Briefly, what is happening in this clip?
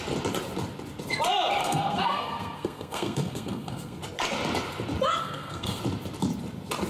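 Badminton rally: a string of sharp racket hits on the shuttlecock.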